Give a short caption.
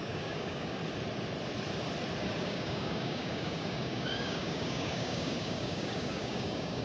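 Ocean surf breaking on a sandy beach, a steady loud rush.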